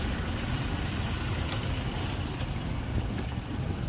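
Steady low rumble of street traffic, motor vehicles running and passing.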